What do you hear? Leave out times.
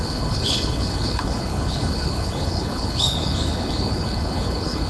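Insects trilling steadily in a high, unbroken band.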